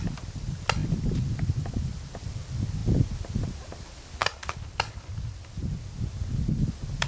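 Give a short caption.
Paintball markers firing: sharp pops heard singly and in quick strings of several shots, over a low rumble of wind or handling on the camera microphone.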